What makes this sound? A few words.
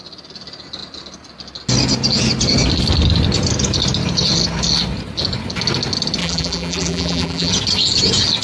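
swiftlet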